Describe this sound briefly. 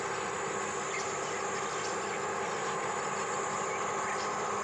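A flock of European starlings bathing in shallow water.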